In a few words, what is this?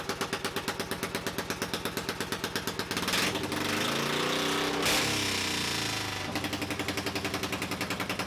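tractor engine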